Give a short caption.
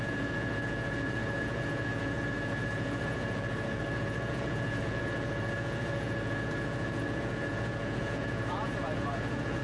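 Inside the cab of a Nohab diesel-electric locomotive hauling a heavy freight train: the diesel engine drones steadily, with a steady high whine above it, unchanged throughout.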